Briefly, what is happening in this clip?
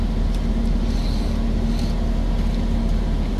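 Interior sound of a 2008 New Flyer C40LFR natural-gas transit bus: the engine idles with a low hum.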